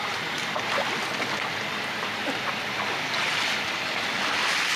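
Water splashing and sloshing as a person swims and crawls on his belly through shallow floodwater, growing louder about four and a half seconds in.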